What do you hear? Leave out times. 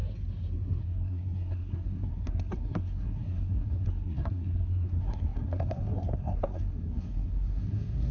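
Steady low rumble heard aboard a moving boat on choppy river water.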